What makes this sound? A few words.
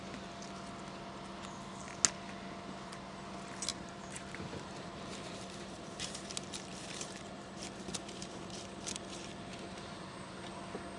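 handling noise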